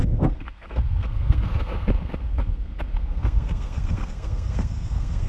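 Sledge running fast over packed snow: a steady low rumble from the runners, wind on the microphone and frequent small knocks as it rides over bumps.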